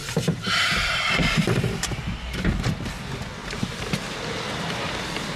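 A run of clicks and knocks from handling at a car's open driver's door, with a short rushing hiss about half a second in.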